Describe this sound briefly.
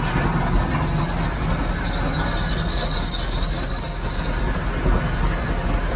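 Supercharged engine running while its accessory drive belt squeals with a high, steady tone.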